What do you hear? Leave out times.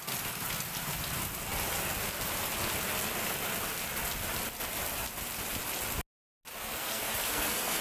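Heavy rain falling steadily: an even hiss of rain on the ground with scattered drop ticks.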